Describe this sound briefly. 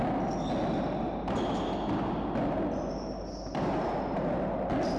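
Padel rally.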